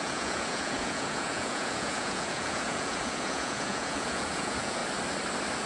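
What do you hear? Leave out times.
Steady rush of flowing stream water.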